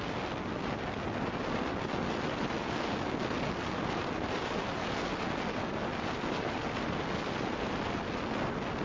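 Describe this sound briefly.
Strong wind of 15 to 25 knots buffeting the microphone in a steady, loud rumble and hiss, with choppy water splashing.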